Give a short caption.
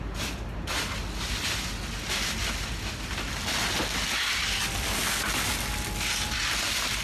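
A sheet of bubble wrap being handled, crinkling and rustling in irregular crackles.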